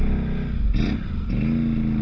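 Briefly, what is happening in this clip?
Can-Am Outlander 850 XMR ATV's V-twin engine running under load while plowing through deep snow. It revs up and down several times.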